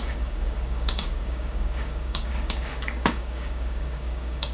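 Sharp computer clicks from a mouse and keyboard, mostly in close pairs, coming about once a second at irregular intervals, over a steady low hum.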